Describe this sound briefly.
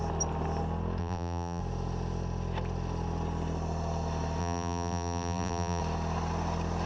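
Takeuchi TB014 mini excavator's diesel engine running steadily, with a whine that rises and falls in pitch as the boom and bucket work.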